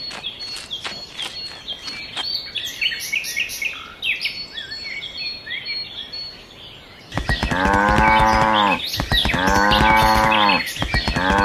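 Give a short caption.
Birds chirping and tweeting throughout.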